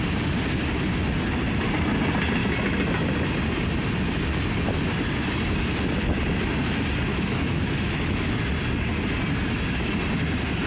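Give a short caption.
Freight train of loaded tank cars rolling past close by: steady noise of steel wheels running on the rails.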